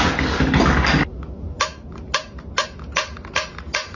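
After about a second of loud, jumbled noise, a finger taps the pull-ring lid of a small metal tin. This gives a quick, even series of sharp metallic clicks, about three a second.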